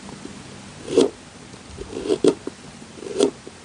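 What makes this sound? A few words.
knocking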